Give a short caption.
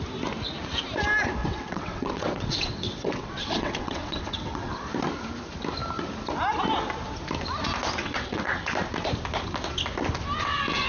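Tennis rally on a hard court: sharp racket strikes on the ball and ball bounces at irregular intervals.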